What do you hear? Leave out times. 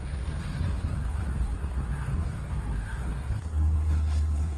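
Crows cawing.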